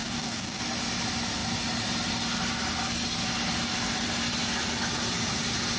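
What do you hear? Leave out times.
Hypertherm Powermax 105 air plasma torch on a CNC cutting table cutting steel plate: a loud hiss that swells in three short spells, each starting and stopping abruptly.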